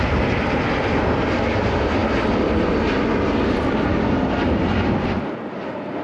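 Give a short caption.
Cathay Pacific Airbus A350's Rolls-Royce Trent XWB jet engines at takeoff power.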